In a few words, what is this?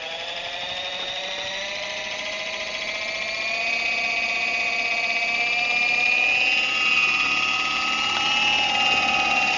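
RC helicopter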